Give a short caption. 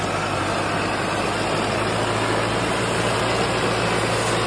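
New Holland PowerStar 75 tractor's four-cylinder diesel engine running with a steady low hum.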